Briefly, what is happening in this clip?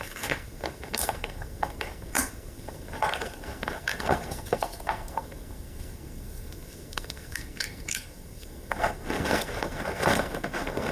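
Cat-toy packaging being unpacked by hand: clear plastic cases and cardboard handled in irregular bursts of rustles and sharp clicks.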